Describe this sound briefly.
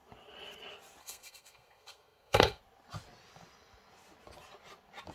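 Soft rubbing and scraping of a cardboard box and its foam insert as the top foam layer is lifted off.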